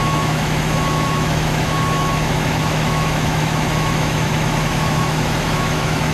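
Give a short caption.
Heavy diesel engines of paving-crew vehicles (dump truck and asphalt roller) running steadily.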